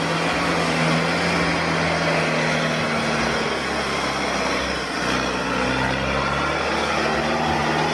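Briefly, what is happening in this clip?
Engine of a modified off-road pickup running under load as it crawls over rocks, its pitch stepping up and down a few times.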